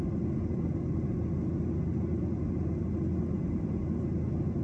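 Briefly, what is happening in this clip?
Steady low drone of jet engines and rushing air inside a Boeing 737's passenger cabin in flight, heard from a seat by the wing, with a faint steady whine above it.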